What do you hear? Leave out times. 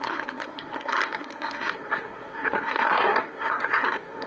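Clear plastic packaging and paper crinkling in bursts as they are handled, with scattered sharp clicks and taps of small parts being set down on a table.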